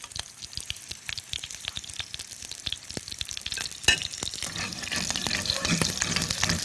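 Steamed dumplings pan-frying in oil in a nonstick frying pan as they are turned to brown the other side: a steady sizzle full of small crackling pops, with one sharp click a little over halfway through. The sizzle grows louder in the second half.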